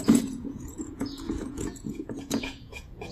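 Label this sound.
sanding and scrubbing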